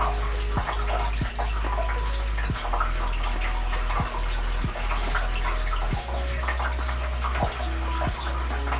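Carpenter's pencil scratching on a canvas as an outline is sketched, over a steady low hum, with faint light ticks about every three-quarters of a second.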